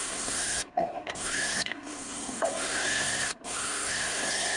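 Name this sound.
power drill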